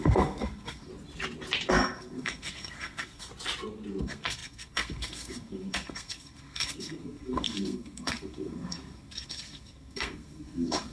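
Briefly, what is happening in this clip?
A knife cutting a crisp, pan-toasted flatbread into triangles on a bamboo chopping board: irregular crunching cracks and sharp knocks of the blade on the wood, a few of them much louder than the rest.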